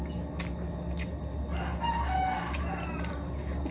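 A faint, drawn-out animal call lasting about a second and a half, starting about two seconds in, over a steady low hum, with a few light clicks.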